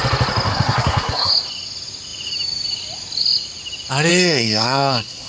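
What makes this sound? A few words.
motorcycle engine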